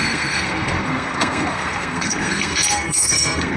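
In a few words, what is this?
track gauge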